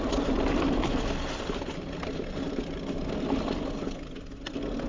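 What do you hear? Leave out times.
Trek Marlin 6 hardtail mountain bike riding over dirt singletrack: tyres rolling and crunching on the trail, with sharp clicks and rattles from the bike over bumps and low rumble on the microphone.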